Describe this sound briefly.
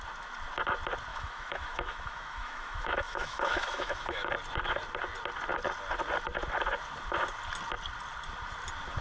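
River water flowing and splashing around a wading angler, with frequent irregular clicks and knocks close to the microphone.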